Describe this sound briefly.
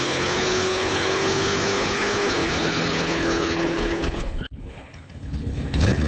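Drag-racing pickup truck engine idling steadily at the starting line.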